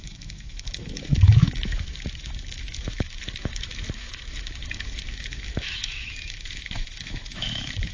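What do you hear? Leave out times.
Underwater camera audio: a steady muffled water murmur with scattered sharp clicks and low thumps from a diver swimming and handling gear.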